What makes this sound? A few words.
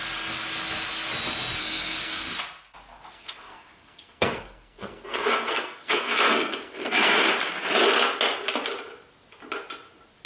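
drill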